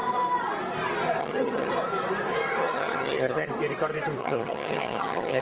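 Several boys' voices talking over one another in lively chatter, with no single voice standing out.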